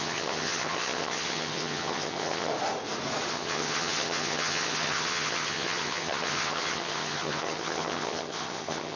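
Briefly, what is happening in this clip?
A freight train rolling steadily along the track, with the rumble and irregular clacking of steel wheels over rail joints.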